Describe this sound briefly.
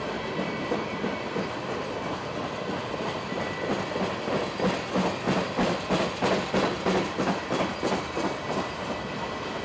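Freight train of loaded flatcars rolling past, its wheels clicking rhythmically over the rail joints with a steady clickety-clack over continuous rolling noise.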